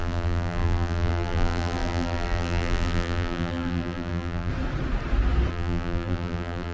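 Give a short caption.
Street traffic on a wet road: a city bus passes close by.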